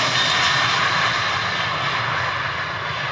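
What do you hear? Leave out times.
Four jet engines of a Boeing 747 on the takeoff roll.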